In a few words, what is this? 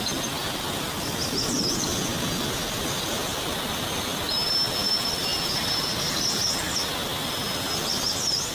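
birds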